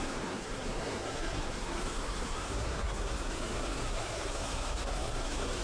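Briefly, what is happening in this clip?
Ocean surf breaking and washing up a sandy beach, a steady loud rush, with wind buffeting the microphone in a low rumble.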